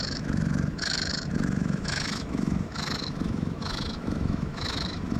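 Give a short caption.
Brown tabby stray cat purring while it is stroked.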